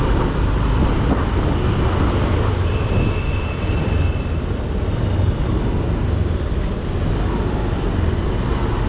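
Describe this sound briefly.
Road traffic noise heard from within moving traffic: a steady low rumble of engines, tyres and wind.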